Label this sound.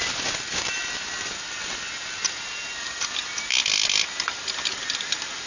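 spray can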